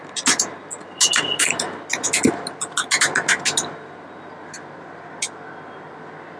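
Typing on a computer keyboard: a quick, irregular run of key clicks for about three seconds, then a single key click a couple of seconds later.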